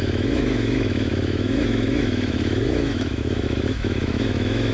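KTM 1090 Adventure's V-twin engine running steadily under load as the bike climbs a dirt hill track.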